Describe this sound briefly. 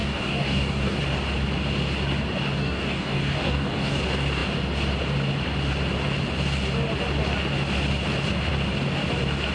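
A party boat's engines running steadily under way, a constant low drone, with water rushing past the hull.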